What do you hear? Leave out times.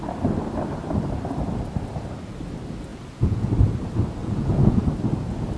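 Storm wind gusting through trees with heavy rain, the gusts buffeting the microphone in uneven low rumbling surges.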